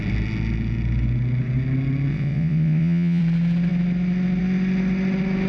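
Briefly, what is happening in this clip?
Kawasaki Z1000's inline-four engine running while riding.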